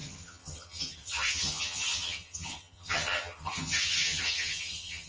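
Water running and splashing in irregular spurts, like a tap in use nearby.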